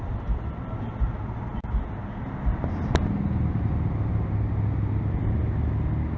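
Road traffic noise on a town street at night: a steady rush with a low engine hum that gets stronger in the second half, and a single sharp click a little over two and a half seconds in.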